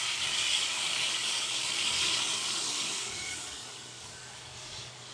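Narrow-gauge steam locomotive hissing steam, loudest in the first few seconds and then easing off about three seconds in, with a steady low hum underneath.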